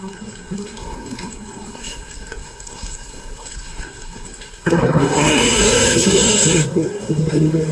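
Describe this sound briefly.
A scuba diver breathing through a regulator underwater.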